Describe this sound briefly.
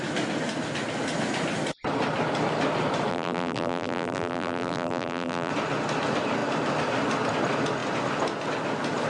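Small electric motor driving a miniature flour mill through rubber-band belts, running with a steady, loud mechanical noise as the mill grinds wheat into flour.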